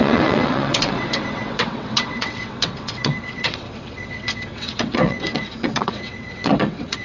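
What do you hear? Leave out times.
Hands fitting a power door lock actuator and its linkage rods inside a 2017 Nissan Versa's front door: irregular clicks, taps and knocks of plastic clips and parts against the door's sheet metal.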